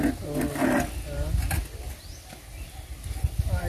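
Short, indistinct vocal sounds from people, with no clear words, over a steady low rumble.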